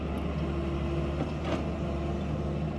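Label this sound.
excavator engine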